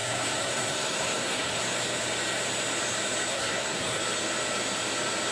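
JMT HBA330 automatic horizontal metal-cutting band saw starting up and running steadily as it cuts a square metal tube: a whine rises as it spins up at the start, then holds as an even hum and hiss under a high steady whistle.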